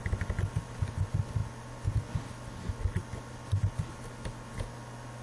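Typing on a computer keyboard: a quick run of keystrokes in the first second and a half, then scattered single keystrokes, over a steady low hum.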